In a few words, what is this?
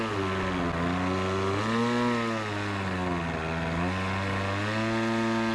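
model airplane engine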